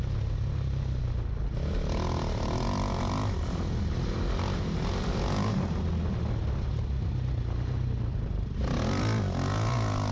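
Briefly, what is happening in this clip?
Off-road sidecar motorcycle's engine running hard at speed, its revs rising and falling.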